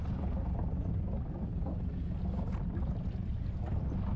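Steady low rumble of wind buffeting the microphone on a small open boat at sea, with faint splashing as a gaffed cod is lifted out of the water.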